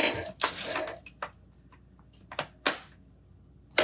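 Chrome steel sockets clinking against each other and the plastic tray of a socket set as they are picked through and pulled out: a scatter of sharp metallic clicks, a few with a brief high ring, busiest at the start and again just before the end.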